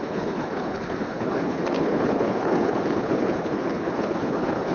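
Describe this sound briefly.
Wind rushing and buffeting over the microphone of a camera mounted on a motorcycle riding at road speed: a dense, steady noise with occasional crackles.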